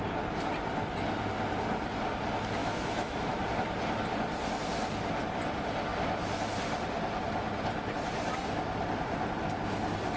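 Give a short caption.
Passenger coaches of a departing train rolling past at low speed: a steady rumble and hum with wheel noise on the rails.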